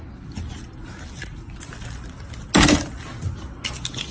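Toy vehicles handled on a tabletop: one loud, short knock of a toy being set down about three seconds in, with a few faint clicks of the toys around it.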